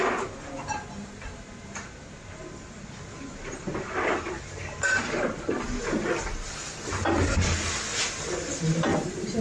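Stainless steel cookware being handled, with a wooden spoon stirring in a metal frying pan: scattered knocks and clatter, the loudest a sharp clank about four and a half seconds in.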